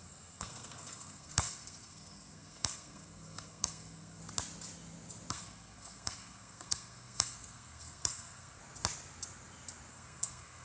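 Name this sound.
basketball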